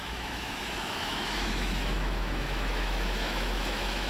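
Road traffic on a wet road, with a tanker lorry passing close: its engine rumble and tyre noise build up about one and a half seconds in and stay loud.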